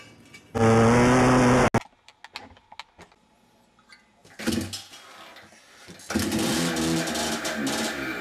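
Dirt bike engine sounds in quick succession: a very loud engine rev that cuts off abruptly just before two seconds in, then scattered clicks and knocks, a short burst of engine noise, and from about six seconds in a motorcycle engine running with a fast, pulsing beat.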